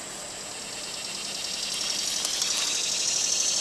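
A high, shrill buzzing of insects in the surrounding grass and trees, swelling steadily louder over the seconds.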